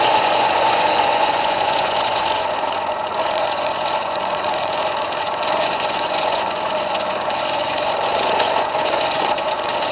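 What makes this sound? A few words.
dirt bike engine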